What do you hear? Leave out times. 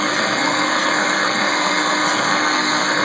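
Bee vacuum running steadily, sucking bees from a swarm cluster: an even rush of air with a constant tone in it.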